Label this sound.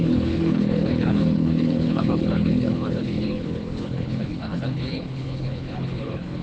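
vehicle engine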